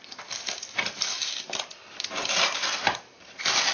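Clear plastic wrapping crinkling and rustling in a run of bursts as a feather quill dip pen with a metal holder is pulled out of it.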